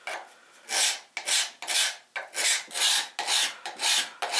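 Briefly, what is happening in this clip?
Steel card scraper scraping brittle old shellac finish off a turned wooden cabinet leg.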